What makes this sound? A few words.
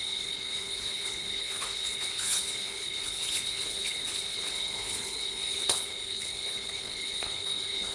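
plastic bag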